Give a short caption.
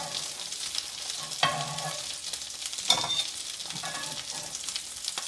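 Breaded chicken goujons sizzling steadily in olive oil in a frying pan. A few sharp metal clicks come from tongs lifting pieces out onto a plate.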